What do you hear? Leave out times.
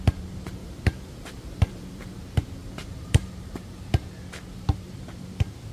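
A basketball on a cord being kicked over and over.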